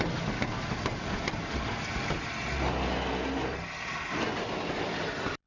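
Steam locomotive at close range, a loud steady hiss of steam with sharp metallic clanks and clicks about two or three a second, and a low rumble part-way through. The sound cuts off suddenly near the end.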